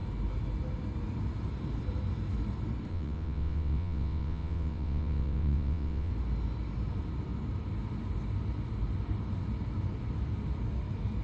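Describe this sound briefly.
Steady airliner cabin noise during the descent to landing: a low engine and airflow rumble with a faint steady whine above it, heard from inside the cabin.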